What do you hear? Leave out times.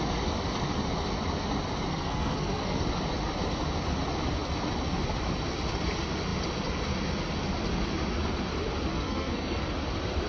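Steady rushing water. Under it, the faint whine of the RC crawler's small electric motor rises and falls in pitch as it is driven.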